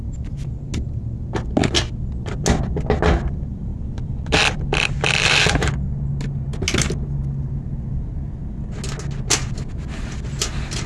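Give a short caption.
Irregular small clicks, taps and light metallic rattles as a range cord's wires and ring terminals are handled against an electric range's sheet-metal bracket and terminal block.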